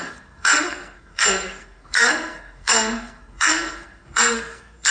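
Finger cymbals (zils) struck in an even quarter-note beat, about one strike every three-quarters of a second, each strike ringing brightly and fading before the next.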